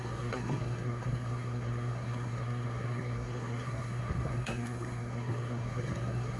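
Steady low hum of a motor or fan in the kitchen, with two faint light clicks, one about half a second in and one near four and a half seconds in.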